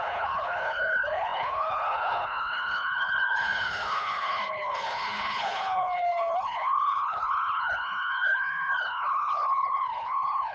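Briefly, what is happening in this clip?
Several fire truck sirens sounding at once, slow wails rising and falling over one another.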